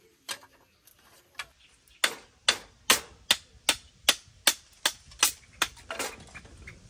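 Small hatchet splitting firewood into kindling: after a couple of faint knocks, a steady run of about ten sharp wooden knocks, two or three a second, starts about two seconds in.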